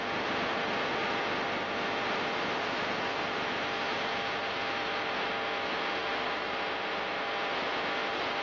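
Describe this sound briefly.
Steady even hiss with a faint hum underneath, unchanging throughout, with no distinct knocks or calls.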